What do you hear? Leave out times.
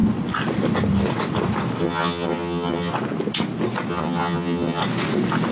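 Close-miked chewing and biting of sauce-coated shrimp, with many irregular wet mouth clicks and lip smacks.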